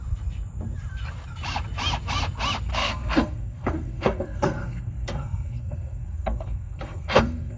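Cordless drill driving screws to fasten a metal electrical panel box to a wooden post: a run of short squeals and several sharp clicks, with a brief whir of the drill motor near the end.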